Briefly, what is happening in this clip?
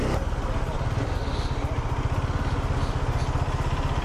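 Bajaj motorcycle engine running at low speed as the bike rolls slowly.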